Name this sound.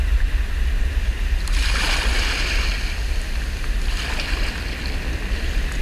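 glacier calving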